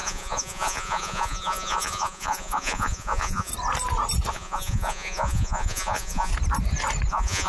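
Pit bull panting in quick, rhythmic breaths while pulling hard on its leash, with a brief thin whine about half a second in.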